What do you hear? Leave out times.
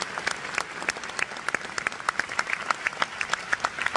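Sustained applause from a concert hall audience: a dense, steady patter of many hands, with individual claps close by standing out sharply.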